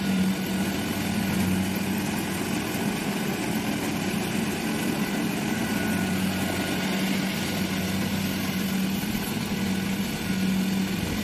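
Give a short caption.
Kubota combine harvester's diesel engine running steadily as the machine drives through the rice field: an even, constant engine drone that neither rises nor falls.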